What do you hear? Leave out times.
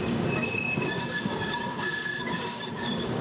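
InterCity 125 HST train's Mark 3 coaches rolling slowly round a tight curve, the wheel flanges squealing on the rails in high tones that come and go, over a steady rumble with scattered clicks from the wheels on the track.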